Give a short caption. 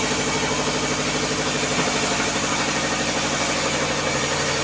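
Powered sawmill saw running steadily, with a constant motor drone and the hiss of the blade ripping wooden boards pushed across its table.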